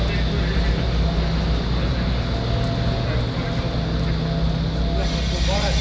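Street noise dominated by a steady low engine rumble that holds level throughout, with a faint voice or two near the end.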